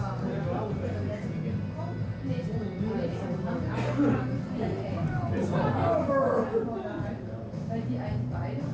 Downtown, Detroit, MI, USA - jacoby's german biergarten
jacoby's german biergarten, 624 brush st, detroit, mi 48226